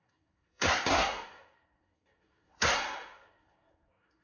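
A .22 LR pistol firing three shots, a quick pair about a second in and a third about two seconds later, each shot's crack ringing out in the echo of an indoor shooting range.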